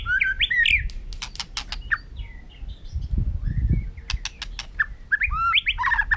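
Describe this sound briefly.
White-rumped shama singing in several bursts of rapid, repeated whistled notes and quick sweeps, with pauses between phrases. Sharp clicks and low thumps are heard throughout.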